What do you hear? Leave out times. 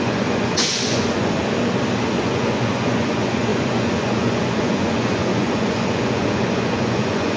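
LRT train standing at the platform, its onboard equipment humming steadily with a faint high whine.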